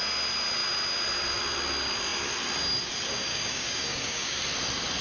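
An old circular saw running as it cuts through 2-inch pink extruded polystyrene foam board: a steady high whine over an even hiss. About three seconds in, the level dips briefly and the whine shifts a little.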